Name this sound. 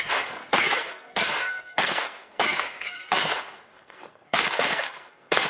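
carbine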